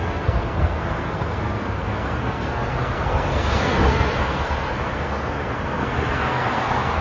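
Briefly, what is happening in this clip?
City street traffic: cars passing by with steady tyre noise, two of them swelling louder as they go past.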